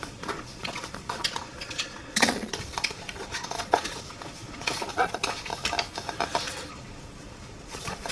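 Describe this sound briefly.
Irregular small clicks, scrapes and rustling from hands working on a plush toy bunny, handling its hot-glued plastic drum.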